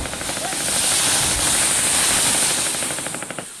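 A concrete building breaking apart and falling into the river as the eroding bank gives way: a loud, continuous rush of crumbling concrete and brick with a rapid crackle of many small impacts. It builds over the first second and dies down near the end.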